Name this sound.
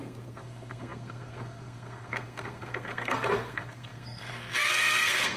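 power drill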